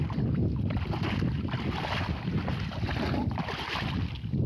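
Shallow paddy water sloshing and splashing as someone wades through it and pushes a tin box fish trap down into the water, with a louder splash about four and a half seconds in.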